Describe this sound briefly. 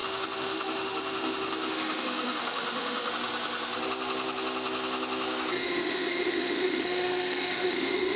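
Belt grinder running steadily while a steel knife blank forged from ball bearings is ground against the belt, rough-grinding the blade's profile.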